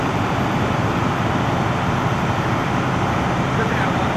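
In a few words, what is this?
vehicle engine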